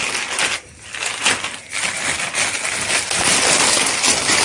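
Plastic courier mailer bag crinkling and rustling as it is handled, with a short pause just before a second in.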